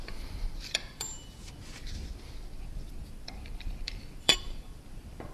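Metal tools and shock parts clinking against each other and the bench vise: a few sharp clinks, some with a short high ring, the loudest about four seconds in.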